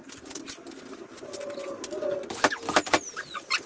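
Scattered light clicks and knocks of hands and tools working on wooden door framing, with a few sharper taps about two and a half to three seconds in.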